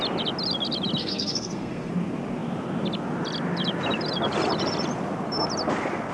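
Small bird chirping in quick runs of short, high notes, several runs climbing in pitch, over a faint steady outdoor hiss.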